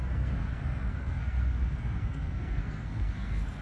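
Steady low rumble of outdoor background noise, strongest in the deep bass and unsteady in level.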